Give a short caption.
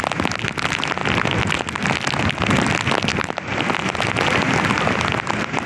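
Heavy monsoon rain in a storm: a steady rush of noise thick with the patter of individual drops hitting.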